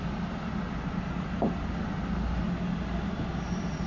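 Steady low background hum with two short, soft taps about a second and a half apart, and a faint high-pitched whine briefly near the end.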